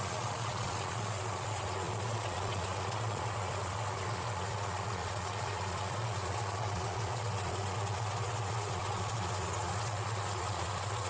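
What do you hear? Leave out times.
A 1/4 HP Barracuda utility pump driving a homemade bottle washer: a steady motor hum under the hiss of water jetting from the PVC manifold's pen-tube nozzles and spattering against the tote's clear plastic lid.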